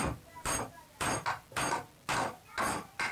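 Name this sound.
hammer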